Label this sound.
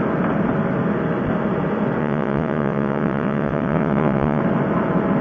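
paramotor engine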